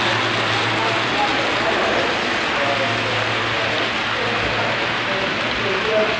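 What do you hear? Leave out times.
A steady hiss with indistinct voices murmuring faintly underneath.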